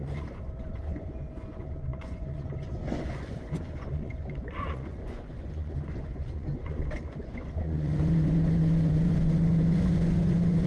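Tow boat's engine idling under wind and water noise, with a few scattered knocks, then throttling up about seven and a half seconds in and running much louder, its pitch creeping upward as the boat accelerates through spray to tow the hang glider.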